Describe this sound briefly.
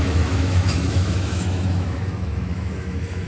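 Double-stack container train of well cars rolling past: a steady low rumble of steel wheels on rail, with sharp clanks now and then as wheelsets pass over rail joints.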